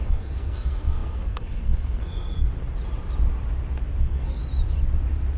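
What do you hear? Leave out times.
Small birds giving short, high chirps scattered throughout over a steady low rumble.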